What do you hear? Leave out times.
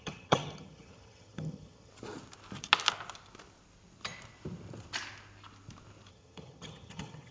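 Irregular knocks and clicks of equipment being handled on a table, over a faint steady low hum.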